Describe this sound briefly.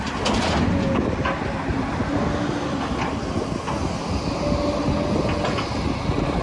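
Building demolition: heavy machinery working the wreckage, with continual cracking and crunching of breaking debris over a low rumble, and a few short whining tones.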